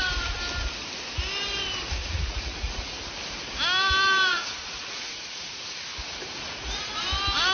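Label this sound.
sheep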